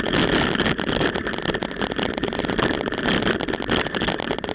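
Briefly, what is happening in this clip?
Mountain bike ridden fast over a rough dirt trail, heard through a camera travelling with it: a steady rumble of wind and tyre noise with constant rattling and knocking as the bike and camera jolt over bumps.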